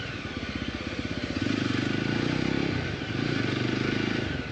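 Motorcycle engine running under way, its exhaust pulses steady, with two stretches of about a second each where the throttle is opened and it gets louder.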